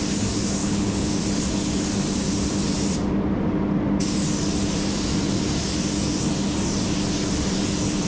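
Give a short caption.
Gravity-feed air spray gun hissing as it sprays automotive clear coat onto sanded headlight lenses.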